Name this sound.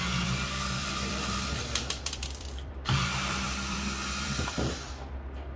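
electric screwdriver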